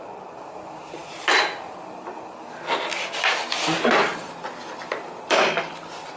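Plastic clamshell housing of a Black and Decker string trimmer handle being handled and worked apart: two sharp plastic knocks, about a second in and near the end, with a run of small clacks and rubbing between them.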